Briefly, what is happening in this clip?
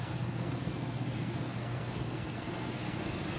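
Ship's engine running with a steady low drone under a constant rush of wind and water noise.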